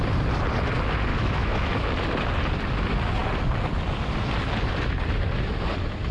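German Luge 115 sled running fast down a snow track: a continuous rough scraping of its runners over the snow, with wind buffeting the microphone.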